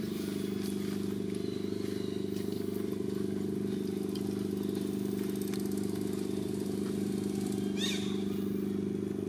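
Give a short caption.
A steady low mechanical drone, like an idling engine, runs unchanged throughout.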